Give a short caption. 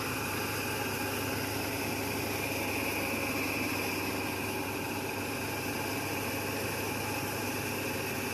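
Small saw-type cotton gin running steadily while raw cotton is fed in, its belt-and-pulley drive giving a constant mechanical hum with a steady high whine.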